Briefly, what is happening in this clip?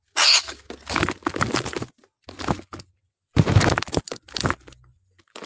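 Rustling and scraping against a net-lined bamboo bird cage.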